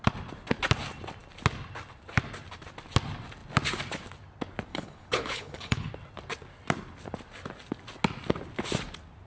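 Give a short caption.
A basketball being dribbled on a concrete court: runs of sharp bounces at an uneven pace, broken by short pauses.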